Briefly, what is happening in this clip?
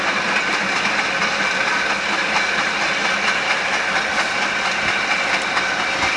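Southern Pacific EMD GP9 diesel locomotives running steadily at moderate speed, their engines' hum mixed with wheel and rail noise, heard from a car pacing alongside. Through it comes the rhythmic thump-thump-thump of a flat spot on one locomotive wheel, the fault that holds the train to about 25 mph.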